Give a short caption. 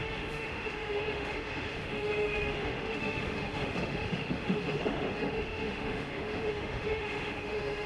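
Freight cars of an intermodal train carrying truck trailers rolling steadily past: steel wheels rumbling on the rails under a continuous, slightly wavering whine, with scattered faint clicks.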